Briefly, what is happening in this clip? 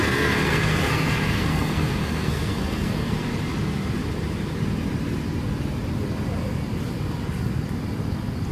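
A motor vehicle passing by.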